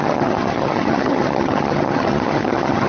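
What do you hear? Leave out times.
Heavy rain falling steadily on a nylon tent fly, a continuous hiss made of many separate drop hits.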